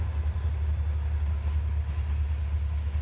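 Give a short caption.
Union Pacific freight train.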